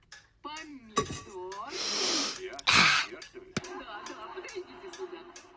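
A character's wordless voice sounds: a long breathy intake about one and a half seconds in and a sharp burst of breath about a second later, then a low steady tone to the end.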